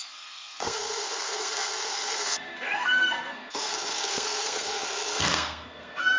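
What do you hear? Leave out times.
Wire-feed (MIG) welder arc crackling and hissing steadily as beads are laid on steel frame mounts, run near the welder's maximum settings.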